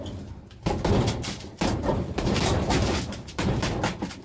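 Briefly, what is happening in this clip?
Boxing gloves punching a heavy bag hung on chains, in fast flurries of blows.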